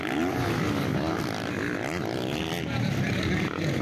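Motocross dirt bike engines revving hard, several at once, their pitch rising and falling again and again as the bikes take the jumps.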